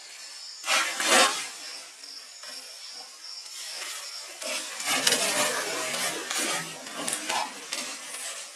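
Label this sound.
insects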